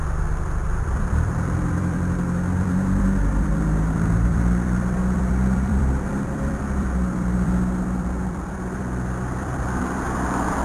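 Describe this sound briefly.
Road traffic running close by.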